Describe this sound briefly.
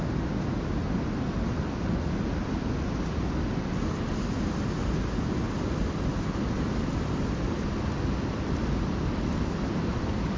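A nearby river rushing steadily, a constant deep noise without breaks.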